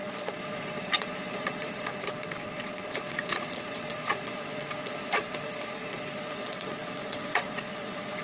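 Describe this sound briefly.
Scattered small metallic clicks and clatter of hand work inside a UPS: a screwdriver on the battery-bracket bolts, and the steel case and lead-acid battery being handled.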